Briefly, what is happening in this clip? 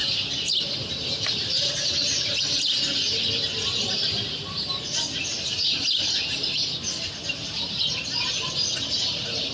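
Birds chirping continuously and faintly: many short, high chirps.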